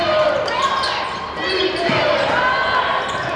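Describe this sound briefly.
Basketball game sound on a hardwood court: a ball bouncing amid players' and crowd voices.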